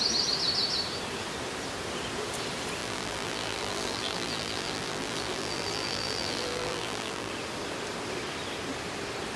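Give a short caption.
Steady outdoor ambience, an even hiss, opened by a quick rising swoosh transition effect.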